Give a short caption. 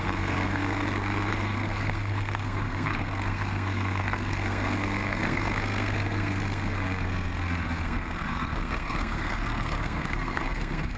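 Briggs & Stratton four-stroke kart engine running at racing speed, heard onboard, its note rising and falling through the corners.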